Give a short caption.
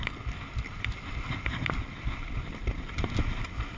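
Skis sliding and scraping over groomed snow during a downhill run: a steady rushing noise with wind on the microphone, broken by scattered sharp clicks and knocks.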